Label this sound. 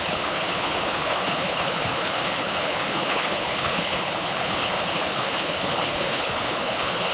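stream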